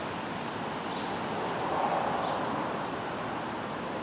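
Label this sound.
ambient noise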